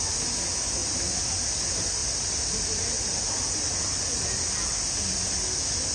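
Cicadas droning steadily: a high-pitched, unbroken summer insect chorus, with a low rumble of background noise beneath.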